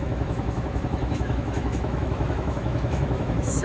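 A steady, fairly loud low rumble of outdoor background noise, with no distinct events in it.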